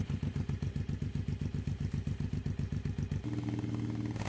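Suzuki Boulevard M109's 1,783 cc V-twin idling with a deep, loping beat through an aftermarket stainless 2-into-1 exhaust. About three and a half seconds in, it is held briefly at higher revs. It drops back to idle near the end with a short sharp crack.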